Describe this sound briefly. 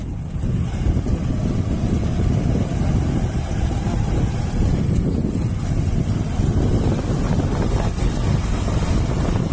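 Wind buffeting the microphone of a camera carried on a moving motorcycle, over the bike's running engine and road noise: a steady, dense low noise throughout.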